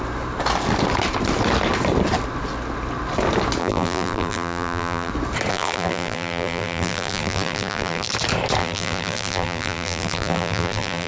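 Plastic rice cake packaging crinkling and rustling in irregular bursts as the tteokbokki rice cakes are pulled out of the bag.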